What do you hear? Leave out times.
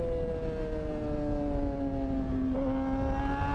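A 2019 Yamaha R6's 599 cc inline-four engine running loud through an aftermarket Austin Racing exhaust while riding. The engine note slowly falls and rises several times as the throttle is eased and rolled on, with a few brief breaks in the note, over a steady rush of wind and road noise.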